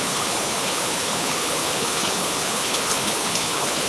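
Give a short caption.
Heavy rain falling steadily, a dense even hiss of drops on surfaces.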